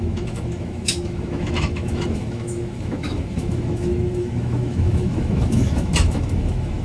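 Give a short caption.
Randen electric tram running on its track, heard from inside the car: a steady low rumble with a motor hum that fades in and out. Scattered sharp clicks and knocks come as the wheels pass rail joints and points.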